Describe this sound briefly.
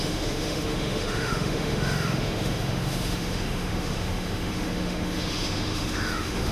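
Street traffic noise.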